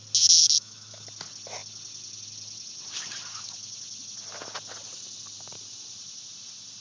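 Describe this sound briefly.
A cicada buzzing loudly and harshly as two dogs paw and nose at it, the distress buzz of a disturbed cicada: first in short bursts.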